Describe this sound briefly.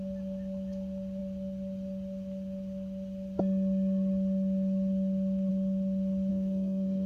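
Singing bowl ringing with a low steady tone and fainter higher overtones.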